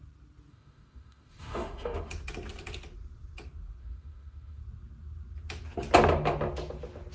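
Clicking and rattling of a metal over-door hook rack as a snapback cap hanging on it is handled, in two bursts, the second louder.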